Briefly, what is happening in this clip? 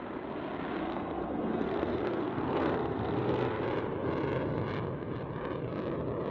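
Jet noise from an F-35A's single afterburning turbofan as the fighter maneuvers overhead. The roar swells and fades as the aircraft turns.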